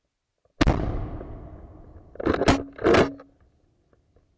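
A Blaser R8 rifle fires a single shot about half a second in, its report dying away in a long rolling echo. About a second and a half later come two loud, short noises close to the microphone.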